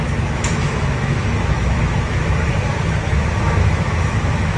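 Inside a MAN NL323F city bus while it drives along: a steady low drone from its six-cylinder diesel engine and drivetrain, mixed with road and tyre noise. A single brief tick comes about half a second in.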